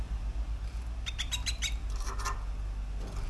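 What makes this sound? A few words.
canary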